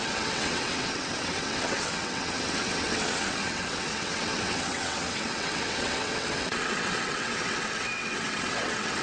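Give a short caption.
CNC lathe machining a ball-shaped metal part with a live rotary tool under flowing coolant.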